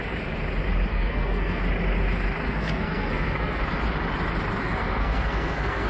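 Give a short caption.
Steady city street noise.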